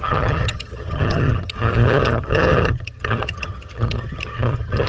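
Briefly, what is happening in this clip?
Muffled water noise picked up by a submerged camera: irregular low rumbling surges of moving water against the housing, with scattered sharp clicks and knocks.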